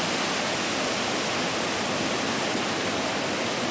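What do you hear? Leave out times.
Steady rain falling on trees and ground, an even hiss, with little wind yet.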